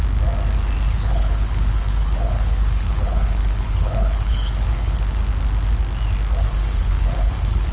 ICE station, Limburg an der Lahn, Deutschland - high voltage line
crackling high voltage power line near Limburg ICE train station
(Sony PCM D50, DPA4060)
Limburg, Germany, 29 October 2014, ~12:00